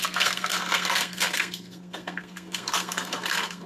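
Stiff clear plastic blister packaging crackling and clicking as it is handled and pried open by hand, in two runs of rapid clicks with a short pause between them.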